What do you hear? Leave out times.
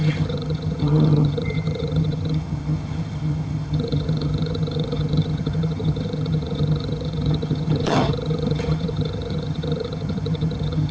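A person moving about and settling onto a low stool.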